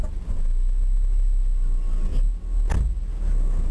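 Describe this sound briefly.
Ford Fiesta RS1800's four-cylinder engine heard from inside the cabin, driven hard with the pitch rising and falling between gear changes.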